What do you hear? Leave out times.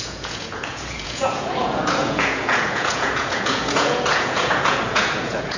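Table tennis rally: the ball clicks back and forth off the bats and the table at a quick, even pace.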